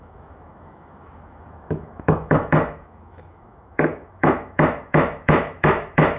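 Claw hammer driving a thin panel pin through the soft pine top bar of a wooden beehive frame: four quick light taps about two seconds in, then a steady run of about ten sharper strikes, roughly three a second.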